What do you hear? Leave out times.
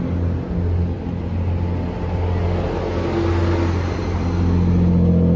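Class 165 diesel multiple unit pulling away: its underfloor diesel engines run with a steady drone.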